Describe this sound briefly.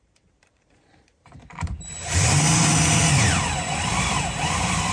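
Cordless drill/driver running in three short runs as it drives screws into a boat radio's mounting case in the dash panel, driven gently so the plastic doesn't crack.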